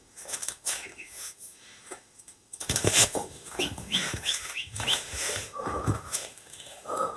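Ducklings peeping faintly while they peck at ground corn on newspaper: a quick run of short rising peeps about halfway through, among soft taps and rustling of the paper.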